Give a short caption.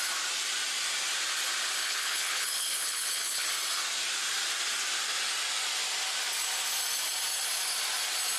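Angle grinder running at full speed with its disc cutting into a wall along a marked circle, a steady loud grinding noise that dips slightly a couple of times as the disc is moved.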